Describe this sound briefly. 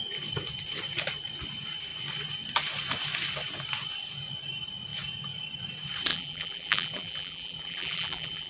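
A faint, steady high-pitched insect drone, with scattered soft clicks and knocks through it.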